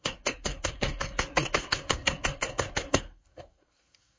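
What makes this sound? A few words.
clicks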